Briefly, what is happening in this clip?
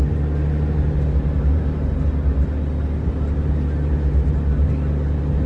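Heavy truck engine heard from inside the cab while cruising at a steady speed: a deep, even drone that holds one pitch, over road noise.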